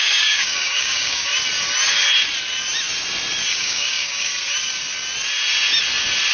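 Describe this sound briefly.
Chainsaw running steadily as it cuts into an ash tree.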